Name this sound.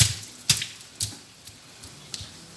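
footsteps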